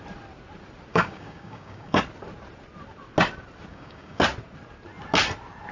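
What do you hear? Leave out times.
Machete hacking into a wooden pole.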